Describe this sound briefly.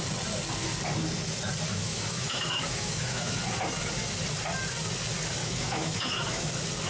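Breaded wagyu beef cutlet (gyukatsu) searing on a hot black cooking plate: a steady sizzle with frequent small pops and crackles of spitting fat.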